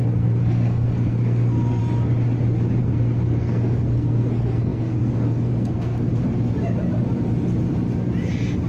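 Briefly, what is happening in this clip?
Steady running noise heard inside a moving ex-JR 205 series electric commuter train, a constant low hum over an even rumble.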